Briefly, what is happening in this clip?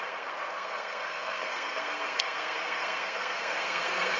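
Mercedes-Benz fire engine's diesel engine running steadily, growing louder as it pulls out.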